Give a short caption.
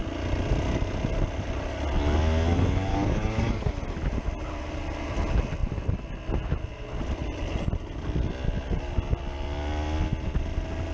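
Aprilia Tuareg Rally 125's two-stroke single-cylinder engine under hard riding, its pitch climbing in repeated rises through the gears and dropping back at each shift, with wind buffeting the microphone.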